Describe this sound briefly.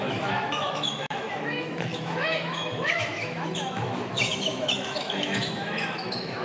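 Court sound of a basketball game in a large indoor hall: a basketball bouncing on the hardwood floor through a half-court possession, with players' calls and scattered crowd voices echoing around it.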